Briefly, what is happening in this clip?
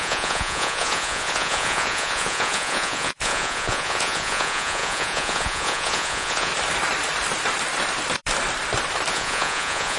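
Steady rain falling on a pine forest, an even hiss of many small drops.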